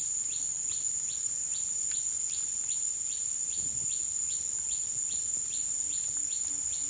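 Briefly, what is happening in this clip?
Forest insect chorus: a steady high-pitched drone.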